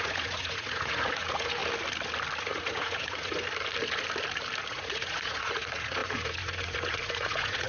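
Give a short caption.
Running water pouring into an aluminium basin of raw chicken wings, with a louder splash as the wings are tipped in early on and steady sloshing as hands wash them.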